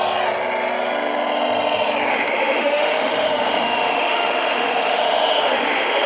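Electric motor and gear train of a CrossRC HC6 6x6 RC scale truck whining steadily as it crawls at low speed, getting suddenly louder near the end.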